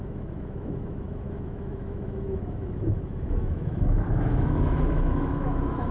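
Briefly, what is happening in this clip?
Slow-moving street traffic: scooter and vehicle engines running at low speed in a jam, with snatches of voices.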